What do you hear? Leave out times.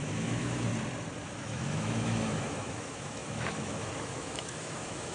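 Lifted 2008 Toyota Tacoma 4x4 pickup's engine revving up and falling back again and again as it drives a dirt trail, heard from outside the truck.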